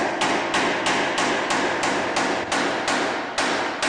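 A hammer striking repeatedly at a steady pace, about three blows a second, each blow echoing in the large engine shed.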